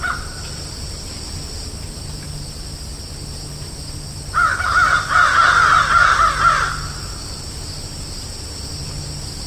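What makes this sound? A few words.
animal call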